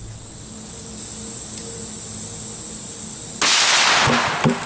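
A single AR-15 rifle shot with a 5.56 mm 62-grain green-tip round: a sudden loud crack about three and a half seconds in that rings off for about half a second, followed by two fainter sharp cracks.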